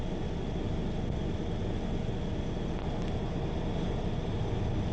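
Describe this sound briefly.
Scania K280UB city bus heard from inside at the front, its engine first idling steadily while stopped in traffic.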